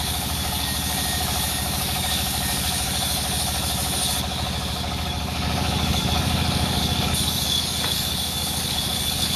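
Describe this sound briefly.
Sawmill band saw running and slicing red mahogany boards lengthwise.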